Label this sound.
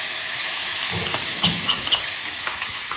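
frying food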